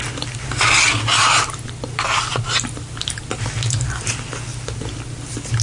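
Close-miked eating sounds: chewing and wet mouth noises from a spoonful of food. Near the end, a plastic spoon clicks sharply once against the food cup, the loudest sound here.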